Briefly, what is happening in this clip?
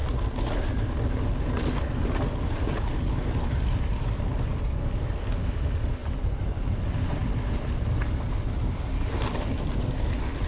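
Mountain bike being ridden hard on a trail, heard from a camera on the bike or rider: tyre and trail noise with many small rattles and clicks.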